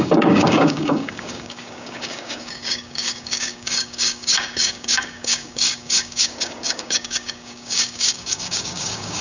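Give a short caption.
Metal blade-shear parts being scrubbed and rubbed by hand in a solvent parts washer, in quick scraping strokes.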